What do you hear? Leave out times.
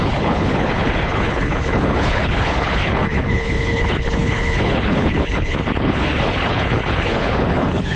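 Onboard sound of a go-kart being driven on track: its motor's pitch rises and falls with speed through the corners, over steady wind and road noise.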